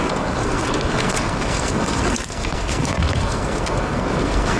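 Steady rushing water with a few scattered knocks and clicks.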